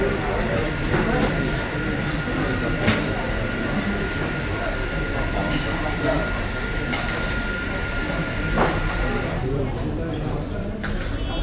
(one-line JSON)
{"title": "cologne, wallrafplatz, restaurant campi", "date": "2008-07-08 16:18:00", "description": "miitagsbetrieb in der gastronomie, kafeemaschine und kleines tassenkonzert\nsoundmap nrw: social ambiences/ listen to the people - in & outdoor nearfield recordings, listen to the people", "latitude": "50.94", "longitude": "6.96", "altitude": "63", "timezone": "Europe/Berlin"}